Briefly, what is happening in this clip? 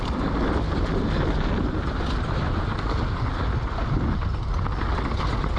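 Downhill mountain bike descending a rough trail at speed: wind buffeting the microphone over a steady rush of tyres on dirt, with frequent rattles and knocks from the bike over the bumps.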